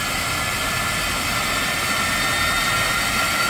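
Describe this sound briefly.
Blower motor run by an Allen-Bradley PowerFlex 4 variable frequency drive, ramping up in speed from about 18 to 56 Hz: a whine that climbs steadily in pitch while the blower's rushing noise grows steadily louder.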